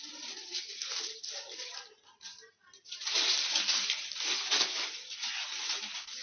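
A thin polythene sheet rustling and crinkling loudly as hands handle it, starting about two and a half seconds in.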